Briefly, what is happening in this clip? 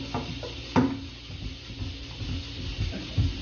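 Pressure cooker hissing steadily on the stove as it holds pressure, with a few sharp knocks and clatters of kitchen utensils being handled on the counter.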